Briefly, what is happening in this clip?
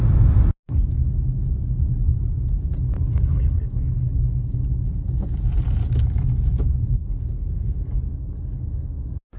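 Steady low rumble of a car driving on a snow-covered road, heard from inside the cabin.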